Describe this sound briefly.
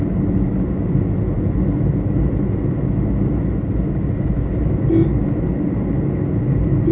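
Steady road and engine noise heard from inside a moving vehicle.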